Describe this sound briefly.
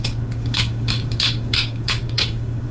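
Small hard plastic miniature parts clicking against each other as fingers handle and test-fit them: a few light clicks.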